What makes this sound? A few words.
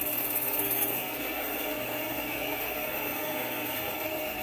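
pull saw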